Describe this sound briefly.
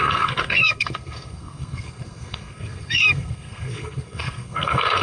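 Footsteps rustling through dry grass and burnt rice stubble, in three short bouts. A few brief high chirps cut through.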